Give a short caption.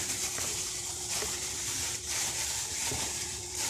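A hand in a plastic glove kneading and mixing stiff flour dough in a plastic bowl: soft crinkling of the glove and squishing of the dough, with a few light knocks against the bowl, over a faint steady hum.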